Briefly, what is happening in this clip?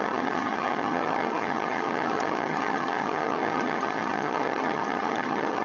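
Sears Craftsman 15-inch metal-cutting bandsaw running steadily at its fastest belt setting: electric motor, V-belt pulley drive and blade turning at about 215 feet per minute, a steady mechanical hum.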